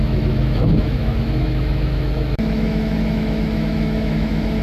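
Steady running of a crane's engine while it hoists a load on its cable. A short, louder sound comes about a second in, and the sound drops out briefly after two and a half seconds.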